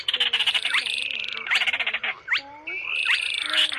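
Baillon's crake lure recording: repeated dry, rapid rattling trills mixed with frog-like croaks and quick upward-sweeping notes, over a wavering lower tone.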